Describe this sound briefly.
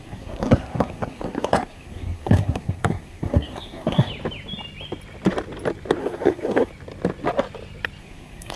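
Scattered light clicks and clinks at irregular intervals.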